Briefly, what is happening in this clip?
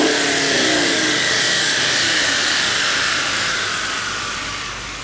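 Chevrolet Camaro SS's 6.2-litre V8 making a wide-open-throttle pull on a chassis dyno.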